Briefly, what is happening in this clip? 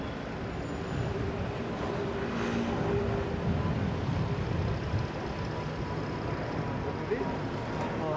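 Steady outdoor city background: road traffic noise with faint, indistinct voices.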